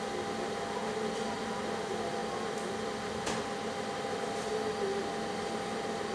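Steady machine hum, like a fan or air conditioner, with a few constant tones, broken by two short clicks, one just after the start and a sharper one about three seconds in.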